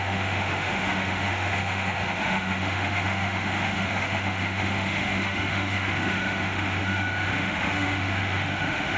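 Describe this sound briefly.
Kubota DC-70 Plus combine harvester's diesel engine and machinery running steadily under load, a low drone that rises and falls in a slow regular beat under a dense mechanical clatter.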